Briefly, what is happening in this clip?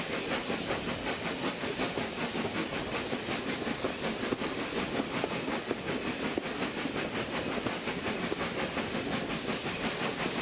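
Steam locomotive running with its train: a loud, steady mix of noise with a fast, even pulse.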